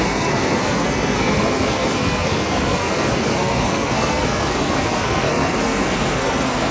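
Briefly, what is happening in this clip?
Muddy floodwater rushing over rocks in a rain-swollen stream, a loud, steady rush of water.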